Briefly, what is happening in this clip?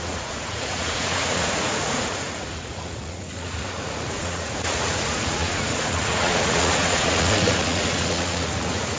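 Small Mediterranean waves breaking and washing up a sandy beach.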